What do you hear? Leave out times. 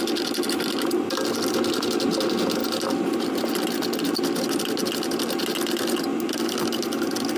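Hand screwdriver tightening the four mounting screws of a CPU heatsink-and-fan cooler, with irregular small metal clicks and ticks over a steady low hum.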